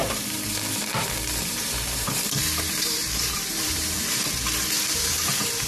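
Bone-in meat searing in a hot stainless steel pot, sizzling steadily, with a silicone spatula turning the pieces and knocking against the pot now and then.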